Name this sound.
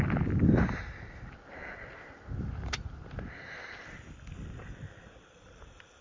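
wind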